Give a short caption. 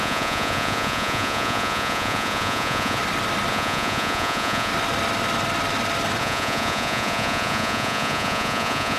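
UH-1Y Venom helicopter heard from inside its cabin: the twin turboshaft engines and rotor running, a steady high turbine whine over a low drone.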